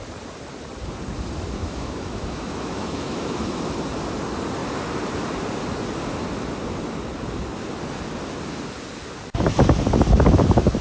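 Surf washing up the sand, its wash swelling and then easing off. About nine seconds in it gives way suddenly to loud wind buffeting the microphone.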